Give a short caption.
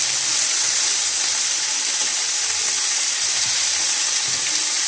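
Fish fillets sizzling as they fry in olive oil in a hot frying pan, the sizzle starting as the first fillet goes in and holding steady.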